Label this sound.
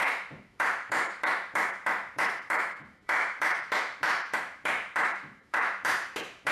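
clapping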